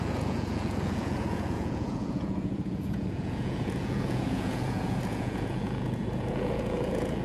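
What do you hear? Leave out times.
Automatic motor scooter's engine running steadily while being ridden, heard from the rider's seat along with road noise.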